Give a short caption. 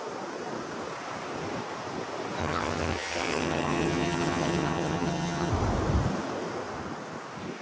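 Wind buffeting the phone's microphone over the steady hiss of surf on a sandy beach.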